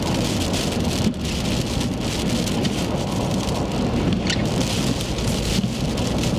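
Rain hitting a vehicle's windshield and roof, heard from inside the cab as a dense, steady spatter of drops over a steady low rumble.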